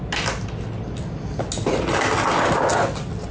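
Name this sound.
paper rustling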